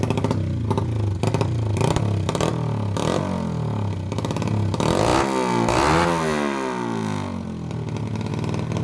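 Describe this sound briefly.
Modified single-cylinder underbone motorcycle engine (56 mm bore, stroker crank, grind cam with 7.5 lift, 32 mm carb) running through a wide-open Noo Lamluka exhaust and being revved in many quick throttle blips.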